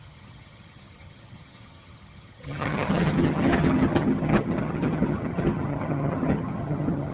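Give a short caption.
Steady heavy rain.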